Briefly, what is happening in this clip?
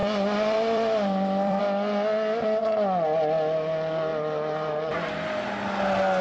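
Rally car engines.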